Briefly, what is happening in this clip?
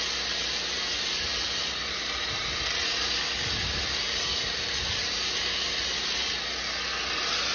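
Corded electric angle grinder with a sanding disc running steadily against the steel slider rail of a baler's plunger, its load shifting now and then as it is worked along the rail. It is buffing down a worn hump in the rail, which the owner takes for the cause of the sticking plunger.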